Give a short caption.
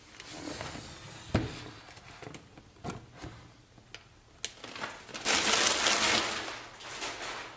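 Packaging rustling and crinkling as a cardboard shipping box is pulled from its wrapping and handled.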